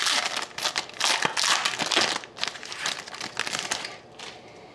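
Foil wrapper of a hockey card pack being torn open and crinkled by hand. It crackles densely for the first couple of seconds, keeps rustling in short bursts, and goes much quieter about four seconds in.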